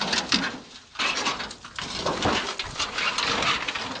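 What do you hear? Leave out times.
Corrugated metal roofing sheets being gripped, shifted and lifted off dry leaf litter: uneven scraping, rattling and rustling with sudden knocks.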